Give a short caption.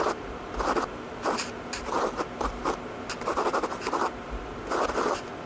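Pen writing on notebook paper in short strokes that come in irregular groups with brief pauses between them.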